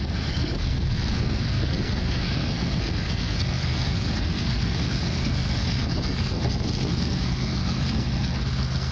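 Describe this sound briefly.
Slow BNSF freight train rolling past: steady rumble of steel wheels on the rails under loaded tank cars.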